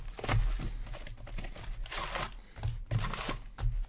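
Crinkling and rustling as an Upper Deck hockey hobby box is opened and its foil card packs are pulled out, with cardboard and wrappers rubbing in irregular bursts.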